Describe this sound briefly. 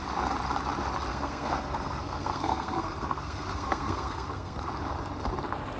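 Dodge Sprinter 3500 box truck's Mercedes-Benz diesel running as the truck manoeuvres.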